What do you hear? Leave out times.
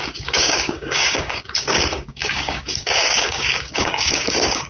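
Footsteps crunching on a gravel path covered in dry fallen leaves, a quiet run of steps.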